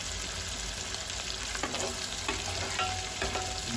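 Big pieces of masala-coated fish shallow-frying in oil in a pan: a steady sizzle, with several sharp ticks in the second half.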